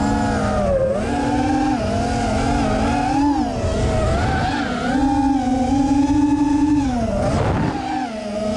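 Brushless motors and propellers of an Armattan Chameleon FPV quadcopter (Cobra 2205 2500KV motors) whining, heard from the onboard camera. The pitch rises and falls with the throttle several times, dropping sharply about three quarters of the way through and climbing back.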